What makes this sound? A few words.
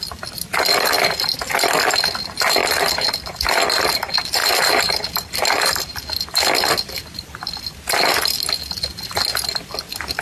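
cat toy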